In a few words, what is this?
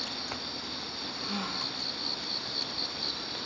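insect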